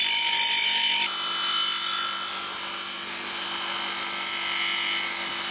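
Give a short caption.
Villager VLN355 bench grinder running, its wire wheel scratching over the metal parts of an old blowtorch held against it to strip rust and tarnish: a steady motor hum under a high, hissing scrape.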